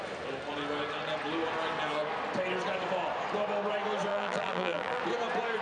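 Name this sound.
announcer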